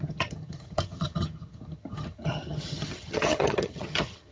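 Steel ball bearing being pressed and turned by hand in the aluminium bearing seat of a scooter crankcase: light irregular clicking and rattling of the balls and races against the metal, with a louder cluster of clicks about three and a half seconds in. The bearing is being test-fitted in a seat that has been staked to tighten it.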